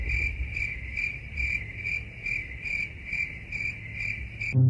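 Cricket chirping in an even rhythm, a little over two chirps a second, starting suddenly and cutting off abruptly about four and a half seconds in.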